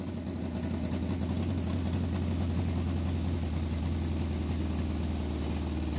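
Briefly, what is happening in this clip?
A Saito FG-60R3 three-cylinder four-stroke petrol radial model aircraft engine on its test run after repair, turning its propeller.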